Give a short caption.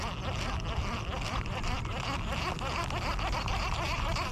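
Wind rumbling on the microphone over a dense chorus of many birds chattering.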